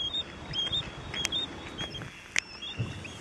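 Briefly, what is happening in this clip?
Bald eagles calling.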